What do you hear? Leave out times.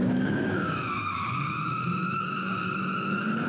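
A car's tyres squealing in a long slide while its engine revs up and down.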